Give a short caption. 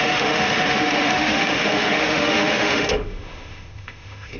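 Small metal lathe running, its threading tool cutting an external thread on a stainless steel part.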